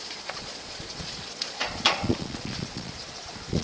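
Cattle hooves thudding and shuffling on the loose dirt of a stock pen, with a few sharper knocks about two seconds in and irregular low thuds after.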